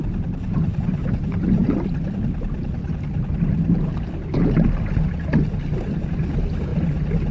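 Single-blade paddles pulling through lake water from a two-person racing canoe, with splashes and drips at the strokes, the loudest about four and a half seconds in, over a steady low hum.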